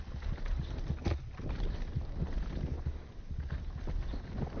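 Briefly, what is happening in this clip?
Helmet-mounted camera riding a mountain bike fast down a rough dirt and rock trail: wind buffets the microphone, and the tyres and bike rattle over the ground with repeated heavy low thumps from the bumps.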